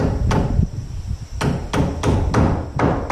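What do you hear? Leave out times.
Hammer blows on wood.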